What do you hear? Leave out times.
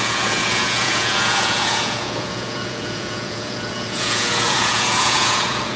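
High-pressure washer spraying a semi truck in a wash bay.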